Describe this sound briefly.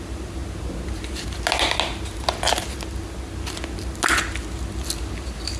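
Slime being pressed out of soft plastic bow-shaped containers into a glass dish: scattered sticky pops, crackles and plastic clicks.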